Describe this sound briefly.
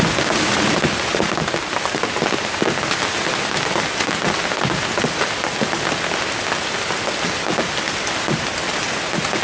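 Raindrops tapping irregularly on the ground blind over a steady patter of drizzle.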